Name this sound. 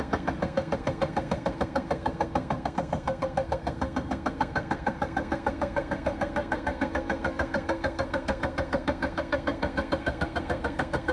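hydraulic breaker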